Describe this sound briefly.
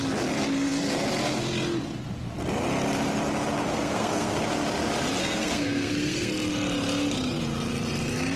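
Mega truck engines revving hard through deep mud, the engine note climbing and dropping several times as the throttle is worked.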